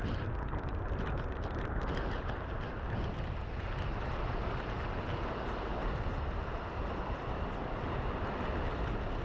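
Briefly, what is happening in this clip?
Strong wind buffeting the microphone: a loud, steady rumbling roar with no let-up.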